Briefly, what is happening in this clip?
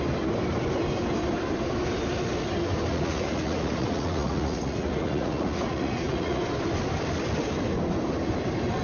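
Freight train cars rolling past close by: a loud, steady rumble of steel wheels on rail.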